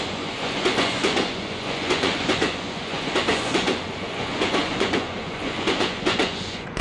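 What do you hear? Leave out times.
E261 series 'Saphir Odoriko' electric express train passing a station platform at speed: a loud rush of air and running gear.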